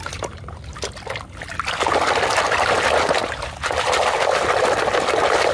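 Muddy water sloshing and splashing in a bucket as a hand scrubs a toy truck in it. Light splashes at first, then vigorous churning begins about one and a half seconds in, with a short break partway through. The churning stops abruptly near the end.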